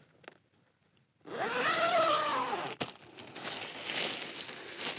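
Zipper on a Dyneema (DCF) tent door drawn open in one long pull, its pitch rising and then falling, followed by quieter rustling of the fabric.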